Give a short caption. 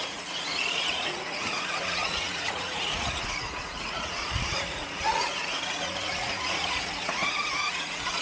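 Several 1/10-scale electric off-road RC buggies running on a dirt track, their motors and drivetrains giving a high-pitched whine that rises and falls as they speed up and slow down.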